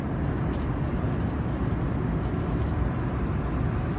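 Steady cabin noise of an Airbus A320 in flight: the even, low rumble of engines and airflow heard from inside the passenger cabin.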